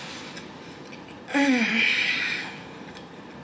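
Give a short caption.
A woman eating: quiet chewing and mouth clicks.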